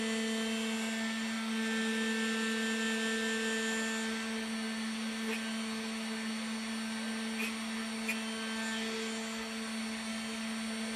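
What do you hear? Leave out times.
Homemade CNC machine's spindle motor running at a steady pitch with a constant whine as its bit mills a block of carving wax.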